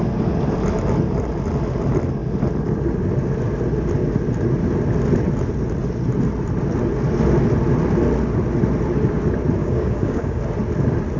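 Steady rushing noise of wind and bicycle tyres at racing speed during a track cycling race.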